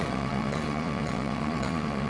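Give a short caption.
A fire engine's engine idling with a steady low drone.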